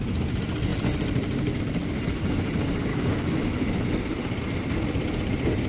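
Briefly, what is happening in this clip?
JR 205 series electric commuter train running toward the station: a steady motor hum over wheel-on-rail noise.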